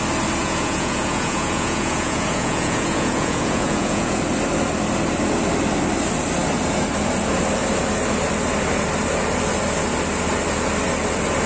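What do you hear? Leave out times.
Prachi paddy thresher running steadily while threshing paddy: a dense, even machine noise with a low hum that does not change.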